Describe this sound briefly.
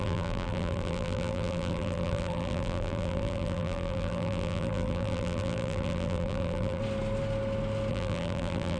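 New Holland TM165 tractor running on the road, heard from inside its cab: a steady diesel drone with a high whine over it, the pitch shifting a few times as the speed changes.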